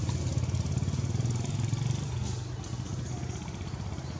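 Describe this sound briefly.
A motor engine running steadily with a low, pulsing hum, with faint high chirps over it.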